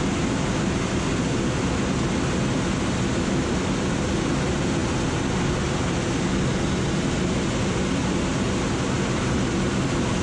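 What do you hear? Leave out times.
Steady rush of air over a glider's cockpit in flight, with a low, even engine drone underneath.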